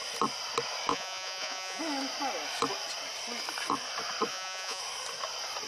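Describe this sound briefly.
A steady high-pitched hiss.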